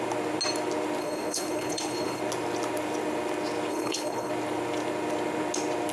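Eating sounds. A metal fork clinks once against a ceramic plate just under half a second in, with a short ringing tone, and a few softer clicks of chewing and utensils follow. Under it runs a steady low hum.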